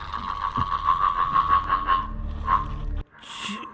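A boy's voice making a strange, inhuman croaking rattle, a fast steady pulsing several times a second that fades to a held tone and cuts off abruptly a little past three seconds in.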